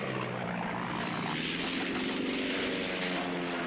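Propeller aircraft engine giving a steady, low drone.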